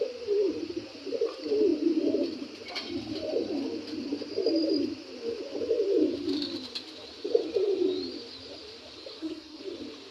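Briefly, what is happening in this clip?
Black Lahori pigeons cooing over and over in low, rolling phrases, the courtship cooing of a breeding pair.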